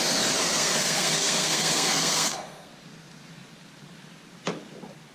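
Kranzle 1122TST pressure washer running with its spray hissing loudly over a steady motor hum, cutting off suddenly about two seconds in when the trigger is let go. A sharp click follows about four seconds in, then a short chirp.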